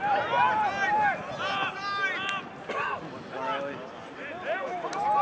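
Several voices shouting and calling out over one another during open rugby play, with a burst of high, drawn-out shouts around one and a half to two and a half seconds in.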